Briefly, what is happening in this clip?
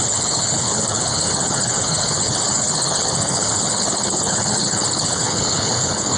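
Insect chorus.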